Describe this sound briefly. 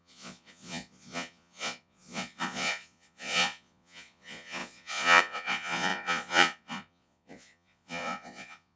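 A tool scraping and knocking against the inside of a bonsai pot in quick, irregular strokes, prying at tightly root-bound soil to free a black pine.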